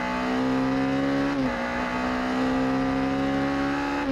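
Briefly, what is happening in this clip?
BMW M3 rally car engine running hard at high revs, heard from inside the cabin. Its pitch climbs through each gear and drops sharply at every shift, with a few dips where the car slows for corners.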